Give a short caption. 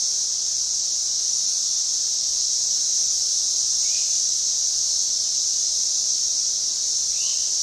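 Chorus of Brood XIX 13-year periodical cicadas singing loudly: one steady, unbroken high-pitched drone. A few faint short chirps sound now and then beneath it.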